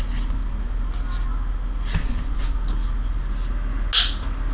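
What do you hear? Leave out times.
Thin Kevlar-print Benks phone case being fitted onto an iPhone 15 Pro Max: sharp clicks as the case edges snap over the phone, with faint rubbing and handling in between.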